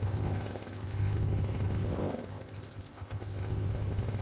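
Yamaha Mio scooter's small single-cylinder four-stroke engine running at idle, its level swelling and easing a few times, run to test a newly fitted voltage regulator-rectifier.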